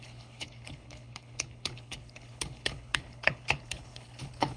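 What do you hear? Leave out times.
Wooden spatula stirring and scraping chopped onions and tomatoes in a nonstick pan as they are sautéed down into a gravy base, with irregular clicks and taps of the wood against the pan. A steady low hum runs underneath.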